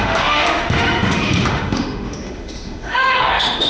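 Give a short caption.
A basketball bouncing as it is dribbled on a hardwood gym floor, with voices calling out now and then.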